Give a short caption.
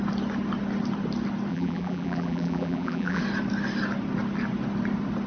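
Close-up chewing and mouth sounds of someone eating squid and rice by hand, with scattered short clicks and smacks, over a steady low hum.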